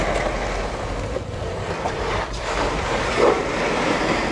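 Oil drain pan full of used engine oil being slid across a concrete floor: continuous scraping.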